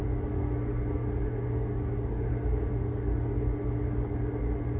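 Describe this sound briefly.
Steady low hum and rumble, with a faint constant tone above it.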